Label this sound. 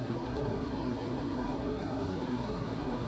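machinery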